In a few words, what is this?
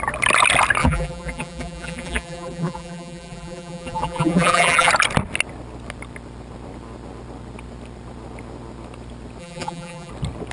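water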